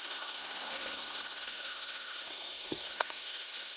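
High-speed rotary tool spinning a fluted carbide burr as it grinds the bowl of a motorcycle cylinder head's intake port, giving a thin, high-pitched buzzing whine with a fast flutter. There is a single sharp click about three seconds in.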